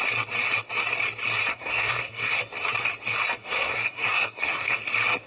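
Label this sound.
hand saw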